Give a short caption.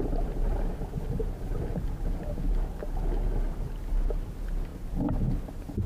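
Muffled underwater noise through a waterproof camera housing.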